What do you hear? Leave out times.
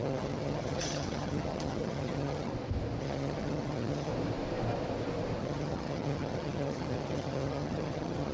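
Steady hum and hiss of electric fans running in a large hall.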